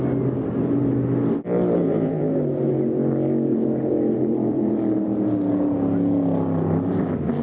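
Offshore racing powerboats' engines running flat out as the boats speed past. There is a brief dropout about one and a half seconds in, then a second boat passes with its engine note slowly falling in pitch as it goes by.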